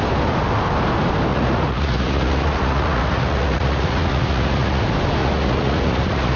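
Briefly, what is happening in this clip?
Loud, steady rush of wind from a combat freefall jump, buffeting the microphone of a camera worn by a jumper.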